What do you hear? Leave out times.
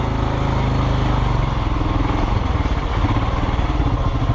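Royal Enfield Himalayan's 411 cc single-cylinder engine running steadily at low revs as the motorcycle crawls through stop-and-go traffic.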